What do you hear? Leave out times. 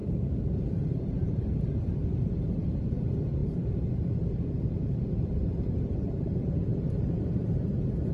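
Steady, loud low rumble inside a jet airliner's cabin over the wing as it rolls along the runway and taxis after landing, engines running and wheels on the pavement.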